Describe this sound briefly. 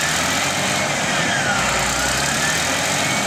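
1997 Caterpillar D6R crawler dozer running.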